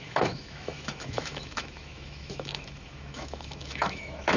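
Scattered footsteps and light knocks over a faint steady low hum, with one loud thump near the end.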